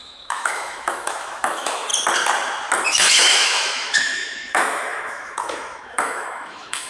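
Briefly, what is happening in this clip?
Table tennis rallies: the ball clicks sharply off the bats and the table in quick back-and-forth runs, with short pauses between points.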